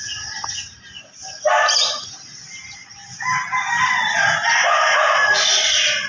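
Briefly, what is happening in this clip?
Rooster crowing.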